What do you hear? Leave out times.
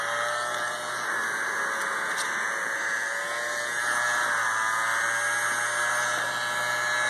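Small electric motor of a cordless handheld pet-hair vacuum running steadily with a high whine.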